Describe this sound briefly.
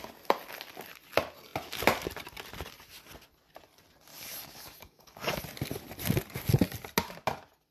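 A cardboard retail box being handled and clear plastic packaging crinkling as the compression shorts and protective cup are pulled out.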